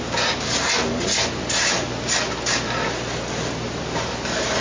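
Fingers rubbing and brushing over a paper label glued to the wooden bottom of a record player case: a few short, faint scuffs in the first three seconds, then a weaker one near the end.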